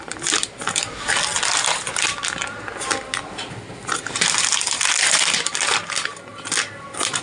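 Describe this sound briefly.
Thin clear plastic bags holding aquarium plant cuttings crinkling as hands pick them up, turn them over and press on them. The crackle comes in uneven spells with short pauses between.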